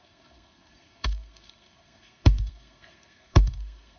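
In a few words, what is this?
knife chopping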